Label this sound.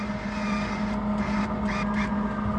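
welder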